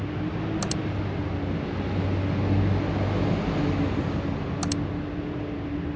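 Steady outdoor city background noise with a low hum, swelling a little mid-way, broken by two sharp double clicks: one about half a second in and one about four and a half seconds in.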